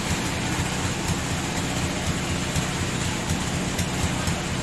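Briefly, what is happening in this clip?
Log band saw mill running steadily without cutting.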